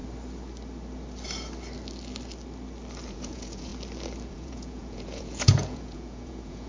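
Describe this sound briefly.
A toddler gnawing and chewing corn on the cob: scattered small wet mouth clicks over a steady low hum.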